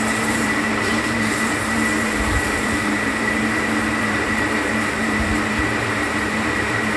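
Steady hum of a running machine, with a constant thin high tone over a low drone and an even hiss, unchanging throughout.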